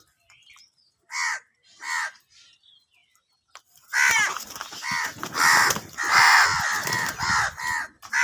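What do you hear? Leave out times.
House crows squabbling over food.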